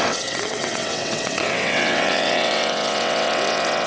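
Single-speed moped engine revving up sharply about two seconds in, then running steadily at high revs.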